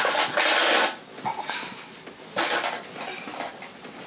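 A large plastic jug with cat food inside being knocked and dragged about by a toddler, giving a rattling clatter. The loudest burst is in the first second and a shorter one comes near three seconds.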